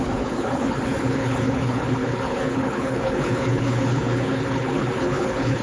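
Single-disc rotary floor machine running steadily, its brush scrubbing a foamy, shampooed rug: an even motor hum over a noisy wash.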